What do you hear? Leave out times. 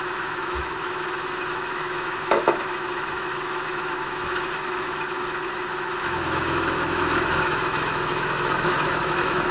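Vertical milling machine running with a 5/8-inch end mill cutting a slot in a metal plate.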